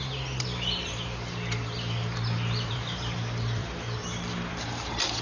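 Birds chirping over a steady low hum, with one sharp click near the end.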